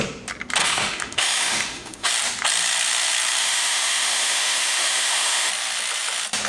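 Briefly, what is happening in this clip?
Cordless battery ratchet backing out a starter mounting bolt: a few clicks and knocks as the tool is fitted to the bolt.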